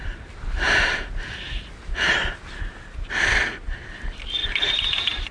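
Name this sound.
fly reel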